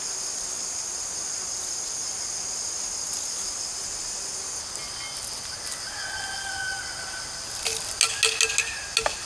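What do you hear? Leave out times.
Steady, high chorus of insects chirring in the jungle.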